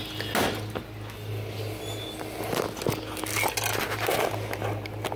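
Handling noise of a phone camera being picked up and moved: a few sharp clicks and knocks and soft rustling, over a low steady hum that stops shortly before the end.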